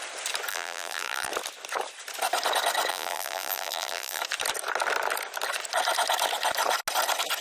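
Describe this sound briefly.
Drawknife shaving the bark off a green hophornbeam stick clamped in a bench vise: repeated rough scraping strokes, each peeling off a shaving.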